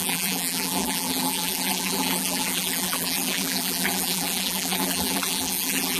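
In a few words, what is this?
water pump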